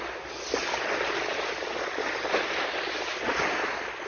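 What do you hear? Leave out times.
Sea water rushing and splashing as a ship's bow pushes through it, a steady hiss that swells and fades, with some wind on the microphone.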